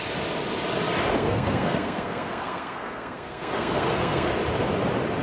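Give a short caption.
Small sea waves breaking and washing up a pebble beach.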